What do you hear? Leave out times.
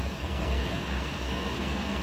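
Sheffield Supertram Siemens-Duewag tram running along the line, heard from inside the passenger saloon. A steady low rumble runs throughout.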